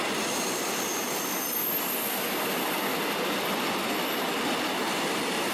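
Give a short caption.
Freight train of bulk tank wagons behind a Korail electric locomotive running past at speed: a steady loud rush and rattle of steel wheels on the rails.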